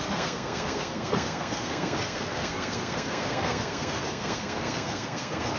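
Waste sorting line machinery running: conveyor belts and sorting equipment make a steady mechanical noise with a continual light rattle and clatter of paper and packaging being carried along.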